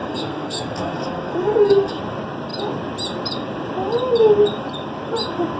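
Baby canaries chirping while being hand-fed: a dozen or so short, high cheeps at uneven intervals, a few every second.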